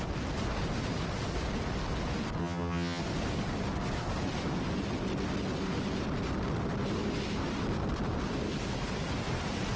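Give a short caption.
Motorcycle riding at speed, with loud, steady wind rushing over the microphone. Underneath it the engine note runs faintly, rising in pitch now and then as the revs climb.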